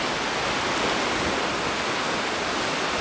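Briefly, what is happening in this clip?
Sea surf washing on a beach: a steady hiss of small waves that swells and eases slowly.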